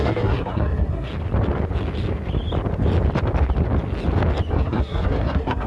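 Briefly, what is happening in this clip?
Strong gusty wind buffeting the phone's microphone on the open deck of a moving ferry: a heavy low rumble with frequent gusts.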